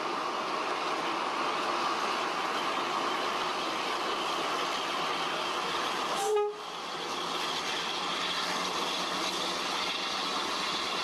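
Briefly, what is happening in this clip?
Preserved diesel-hydraulic locomotive running along the line, heard from its cab window: steady engine noise mixed with rushing wind and wheel-on-rail noise.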